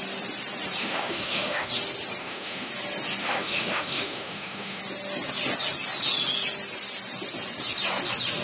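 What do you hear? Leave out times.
Fully automatic hydraulic paper plate making machine running: a steady hiss over a low hum.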